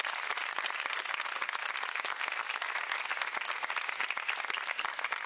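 Audience and people on stage applauding: many hands clapping steadily, beginning just before and stopping about at the end.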